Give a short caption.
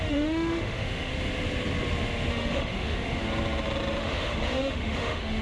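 Two-stroke sport ATV engine running on a trail ride, its pitch rising and falling with the throttle and shifts.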